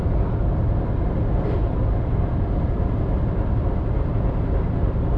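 Diesel locomotive engine running with a steady deep rumble as the train rolls slowly past.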